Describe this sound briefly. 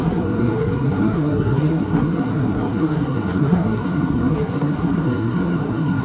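Steady low background hum of indoor machinery or ventilation, with faint steady higher tones held over it.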